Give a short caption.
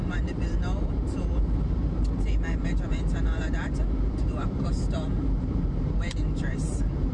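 Car road and engine noise heard from inside the cabin at highway speed.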